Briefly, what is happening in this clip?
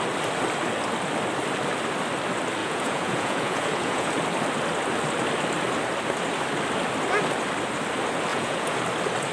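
River water rushing steadily over rocks, with a few faint clicks.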